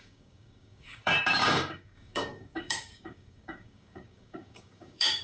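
Metal pots and kitchen utensils being handled while cooking at a stove: a loud clatter about one and a half seconds in, followed by several lighter clinks and knocks, with a sharp clink near the end.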